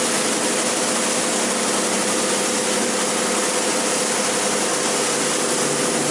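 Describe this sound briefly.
Mark VII automatic car wash running: a steady hiss of water spraying over the vehicle, with a steady machine hum beneath it.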